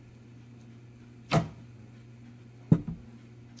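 Two short knocks from a wooden craft board being handled and set down on a table, about a second and a half apart, the second followed by a couple of lighter clicks, over a faint steady low hum.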